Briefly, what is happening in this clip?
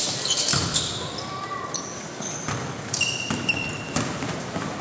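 Basketball thumping on a hardwood gym floor again and again during live play, with players' voices calling out and echoing in the hall.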